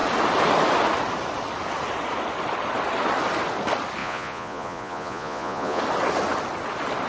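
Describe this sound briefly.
Small surf waves washing onto a flat sandy beach.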